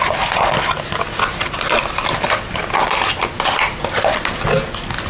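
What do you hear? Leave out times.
Hands handling packaging.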